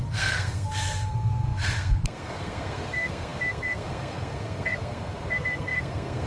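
Three short hissing rushes of air over a low rumble, ending in a sharp click: air escaping through a needle that decompresses a tension pneumothorax. Then a patient monitor gives short high beeps at uneven intervals over the quieter rumble.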